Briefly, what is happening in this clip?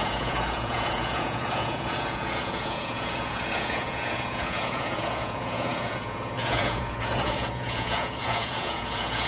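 Wood lathe turning a long wooden spindle while a hand-held turning chisel cuts it: a continuous rasping, shaving noise over a steady low hum.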